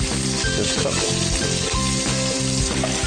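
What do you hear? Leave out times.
Tiger shrimp searing in butter and olive-oil marinade in a very hot frying pan.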